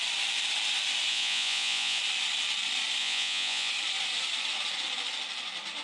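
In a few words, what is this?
angle grinder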